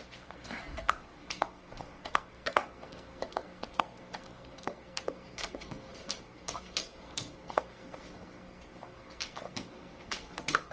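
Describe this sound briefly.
Senior dog eating cooked spaghetti from a hand.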